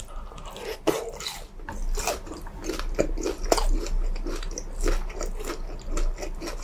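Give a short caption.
Close-miked eating sounds from a meal of jjajangmyeon, jjamppong and kkanpunggi.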